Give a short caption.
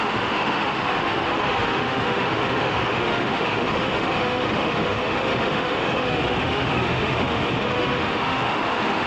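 Lorry crane's diesel engine and hydraulics running steadily while the crane holds and moves a shipping container.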